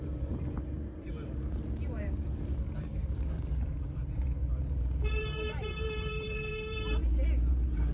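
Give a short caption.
Inside a car's cabin.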